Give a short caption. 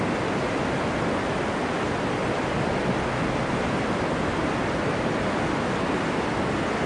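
Flash-flood water rushing across a wash choked with woody debris: a loud, steady rush that does not let up.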